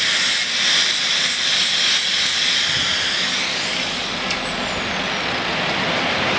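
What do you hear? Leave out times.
Angle grinder grinding the steel jaws of a forged tong.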